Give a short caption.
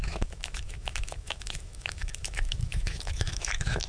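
Kitten chewing and smacking on chopped beef.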